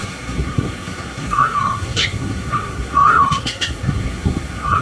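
A short whistle that rises and falls, repeated four times about every second and a half, with one quick upward chirp about one and a half seconds in.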